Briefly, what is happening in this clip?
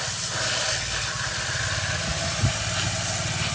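Garden hose spray nozzle shooting a steady jet of water onto mud-caked plastic toy trucks and the concrete floor: a continuous hiss with splashing.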